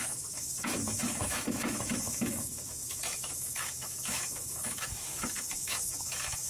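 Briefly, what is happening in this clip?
Small irregular clicks and taps of bolts and hand tools on metal and plastic as the radiator fan cowl is bolted back onto a 2013 Yamaha Viking.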